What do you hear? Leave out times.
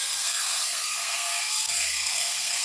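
Small DC electric motor running steadily, driving a homemade miniature concrete pump, with a steady high-pitched whine.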